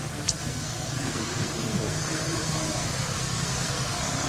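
Steady low background rumble, with one brief high chirp about half a second in.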